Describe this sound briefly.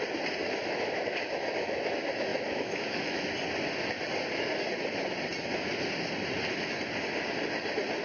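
Cars of a mixed freight train, boxcars and covered hoppers, rolling past close by: a steady roar of wheels on rail and rattling car bodies.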